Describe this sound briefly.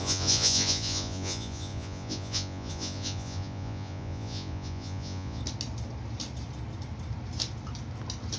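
Two dogs playing.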